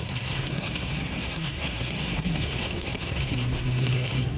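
Stick (arc) welding: the electrode's arc crackling and sizzling steadily with a shower of fine pops, over a low steady hum.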